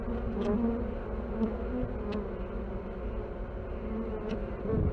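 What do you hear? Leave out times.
A crowd of honeybees buzzing right at the microphone as they crawl through the perforated grid of a hive's pollen trap: a dense, steady hum. A few soft knocks sound along the way.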